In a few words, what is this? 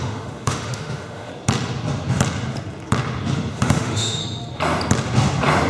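basketball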